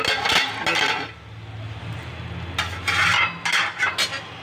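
Aluminium cooking-pot lid clinking and scraping against the pot as it is handled and lifted off, in two bursts of clatter: one at the start and another about three seconds in. A low hum runs underneath.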